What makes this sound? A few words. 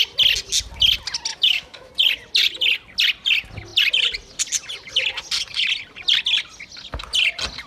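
budgerigar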